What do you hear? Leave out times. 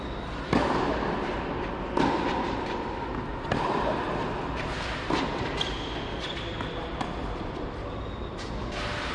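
Tennis rally on a covered clay court.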